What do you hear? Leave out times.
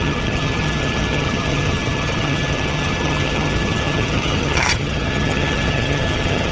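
Helicopter cabin noise in flight: a steady rumble of rotor and turbine engine with a constant high whine.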